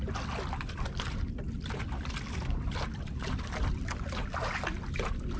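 Wind buffeting the microphone over a steady low rush of sea, with water sloshing and splashing irregularly against the side of a small outrigger fishing boat.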